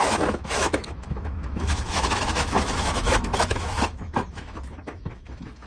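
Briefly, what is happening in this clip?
Hand work with wet plaster on a long moulding mould: irregular scraping, clatter and knocks of a bucket and a hand spreading tool.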